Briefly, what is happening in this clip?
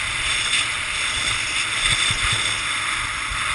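Skis hissing and scraping over packed snow on a downhill run, with wind buffeting the microphone as a low rumble.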